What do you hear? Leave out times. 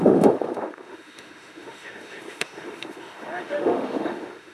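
Indistinct shouts and calls from players and spectators at an outdoor soccer game, coming in short scattered bursts over a steady background hum of the field.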